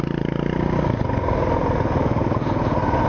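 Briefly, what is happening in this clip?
Single-cylinder dual-sport motorcycle engine running under way, heard from on the bike itself, with the clatter of a rough dirt track.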